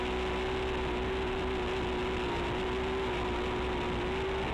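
Motorboat engine running steadily at speed over the rush of its wake, its note shifting slightly near the end.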